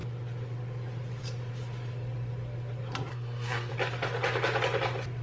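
Plastic protein-shake pouch crinkling and crackling in the hands for about two seconds, from roughly halfway through, over a steady low hum.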